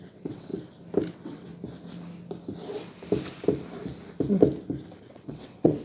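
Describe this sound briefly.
Marker pen writing on a whiteboard.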